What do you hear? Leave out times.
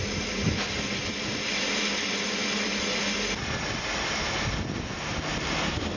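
Steam hissing steadily from the standing narrow-gauge Hunslet tank locomotive Blanche.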